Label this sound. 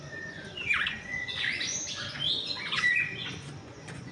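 cardinal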